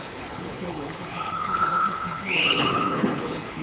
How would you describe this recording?
Eisenbahnmuseum Strasshof: Remise/Depot Railwaymuseum